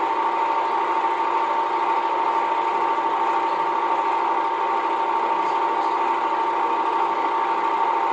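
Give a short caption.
Home-movie film projector running: a steady mechanical whir with a constant hum.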